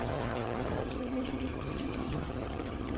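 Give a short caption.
Wind buffeting the microphone over the rolling noise of a bicycle on a concrete road.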